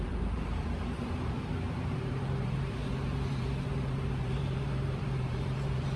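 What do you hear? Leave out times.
A Mercedes-Benz refuse truck's diesel engine running steadily while the truck stands parked.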